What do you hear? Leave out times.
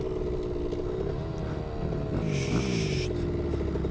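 KTM 65 SX single-cylinder two-stroke dirt bike engine, heard from the rider's seat, revving hard through the gears.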